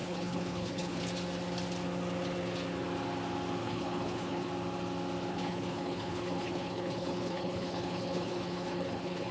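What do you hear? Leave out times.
Olive harvester running steadily.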